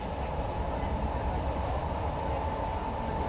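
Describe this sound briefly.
Hamburg S-Bahn class 472 electric multiple unit heard from inside the car while running along the line: steady running and track noise, with an electric motor whine slowly rising in pitch.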